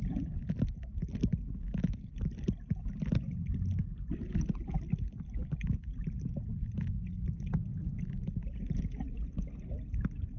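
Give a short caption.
Muffled underwater noise picked up by a submerged phone: a steady low rumble of moving water with scattered faint clicks and occasional bubbly gurgles.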